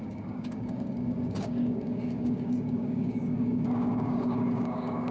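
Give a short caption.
Cabin sound of a diesel railcar under way: a steady running drone with a low engine hum and scattered sharp clicks.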